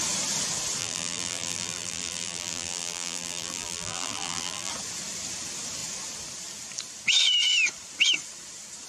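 Wind buffeting the microphone, fading over the first few seconds, then two short, high whistled notes about seven and eight seconds in, the first about half a second long with a slight dip in pitch, the second brief.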